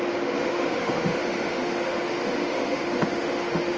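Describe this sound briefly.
TIG welding arc from an HF TIG inverter welder, burning steadily: an even hiss over a steady hum. A few sharp clicks cut in.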